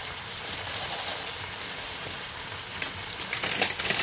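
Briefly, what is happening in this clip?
Chicken thigh frying in sesame oil in a frying pan.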